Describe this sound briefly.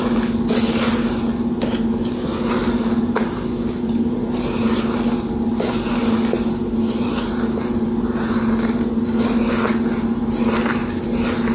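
Kimchi seasoning paste of red chili flakes being stirred and scraped in a stainless steel bowl, a continuous run of quick rubbing, scraping strokes over a steady low hum.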